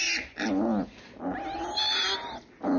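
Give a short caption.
A one-day-old piglet squealing over and over in short, piercing cries while it is held for clipping of its needle teeth with pliers: distress squeals at being restrained and handled.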